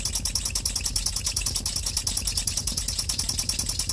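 Three small oscillating model engines running together on compressed air, their exhausts giving a rapid, even stream of hissing puffs over a steady low hum.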